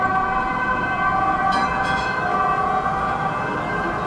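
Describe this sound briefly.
Tram at the platform.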